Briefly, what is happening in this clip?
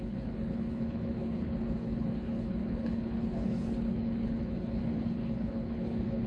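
Jet airliner cabin noise while taxiing: a steady drone of the engines at idle with a constant low hum.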